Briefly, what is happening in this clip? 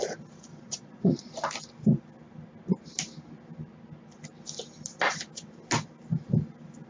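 Sparse light clicks and taps with faint rustling from trading cards being handled on a table.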